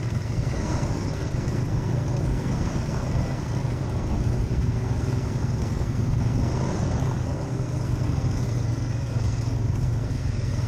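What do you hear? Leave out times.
ATV engine running steadily at trail-riding speed, heard from the rider's seat.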